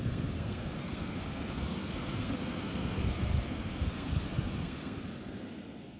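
Small lake waves breaking and washing up a sand beach, with wind gusting hard on the microphone; the sound cuts off abruptly near the end.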